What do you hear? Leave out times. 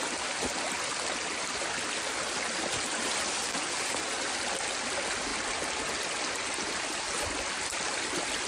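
Mountain stream running steadily, with a few sharp clicks from gear being handled.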